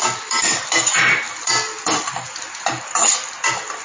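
Cashews and raisins sizzling in hot ghee in a stainless steel pan, stirred with a slotted steel spatula that scrapes and clinks against the pan in repeated irregular strokes.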